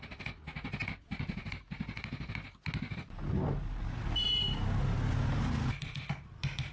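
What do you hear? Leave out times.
Wooden mallet striking a steel carving chisel into a block of wood.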